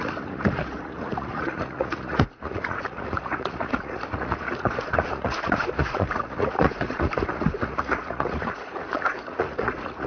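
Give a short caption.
Kayak being paddled.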